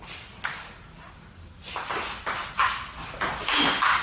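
Table tennis ball clicking off the paddles and bouncing on the table in a rally: one click just under a second in, then clicks coming quicker from about two seconds in, the loudest near the end.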